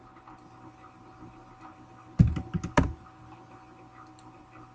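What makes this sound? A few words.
keyboard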